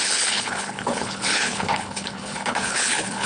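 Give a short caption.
Spinach sizzling and steaming in a stainless steel saucepan as it is stirred with a wooden spatula.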